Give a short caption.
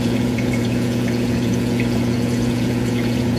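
Aquarium pump humming steadily, with water trickling and bubbling faintly over it.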